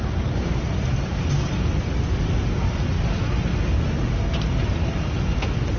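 A steady low background rumble, with three sharp clicks near the end as a clear plastic jug is handled.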